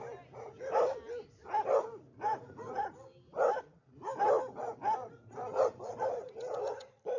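Dogs barking over and over, about two barks a second.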